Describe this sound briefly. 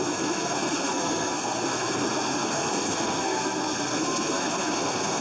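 Large waterfall crashing over rock: a loud, steady rush of falling water that never changes.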